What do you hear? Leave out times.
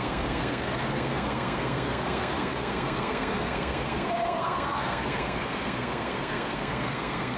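Heavy rain falling steadily, a dense even hiss.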